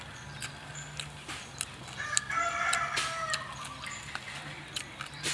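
A rooster crows once, about two seconds in, a call of about a second, with scattered light clicks around it.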